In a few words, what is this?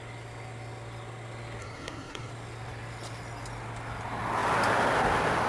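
locking pin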